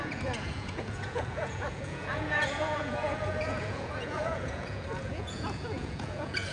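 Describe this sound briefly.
A basketball bouncing on a hardwood gym floor during play, with people's voices calling and talking throughout.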